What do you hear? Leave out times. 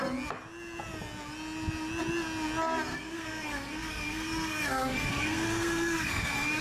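Dremel rotary tool running with a small wire wheel brush, scrubbing dirt off a copper refrigerant line's joint so it will take solder. Its motor whine sags and recovers again and again as the brush is pressed on.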